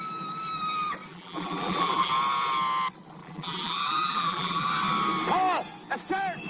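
Harpooned female killer whale crying out in distress: long, high, wavering whistle-like cries, then a run of short arching squeals about five and a half seconds in, over a steady low rumble.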